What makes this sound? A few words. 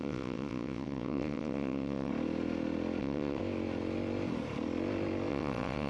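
dirt bike engine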